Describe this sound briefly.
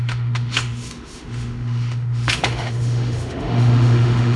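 Scattered light clicks and taps of a Tollamark MD-830 metal detector's plastic fittings and metal shaft being handled and fitted together.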